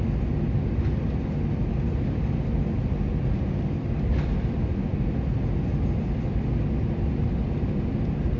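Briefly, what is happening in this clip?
Airbus A320-200 cabin noise while taxiing, heard from a seat over the wing: the jet engines at idle and the airliner rolling, a steady low rumble with no change in level.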